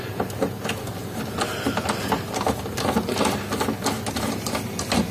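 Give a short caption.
Screwdriver turning a screw out of the back panel of an APC Back-UPS uninterruptible power supply: faint, irregular small clicks and scrapes as the bit works the screw loose.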